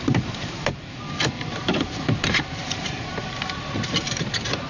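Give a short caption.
Plastic snaps and clicks as a plastic trim removal tool pries the power window master switch panel off a Toyota RAV4 door armrest, its retaining clips popping loose. The sharp snaps are scattered with lighter ticks of plastic on plastic between them.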